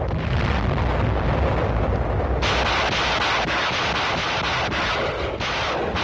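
Naval shore bombardment, as on an old war-film sound track: a continuous low rumble of artillery and explosions. About two seconds in it turns harsher and crackling, with many rapid bursts in quick succession.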